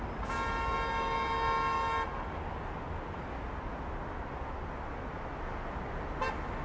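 A car horn honks once and is held for about a second and a half, and a short, fainter toot follows near the end, over steady road traffic noise.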